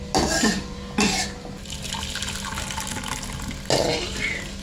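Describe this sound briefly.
Fish broth and fish being poured from a metal wok into a bowl, with a trickling, splashing flow.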